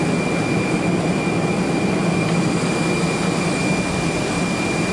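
Aircraft turbine engines running steadily beside the boarding stairs: a loud, even rush with a thin, steady high whine over it.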